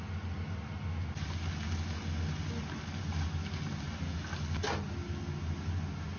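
Onions frying in a pan on a gas hob, stirred with wooden chopsticks, over a steady low hum; one sharp tap of the chopsticks on the pan about five seconds in.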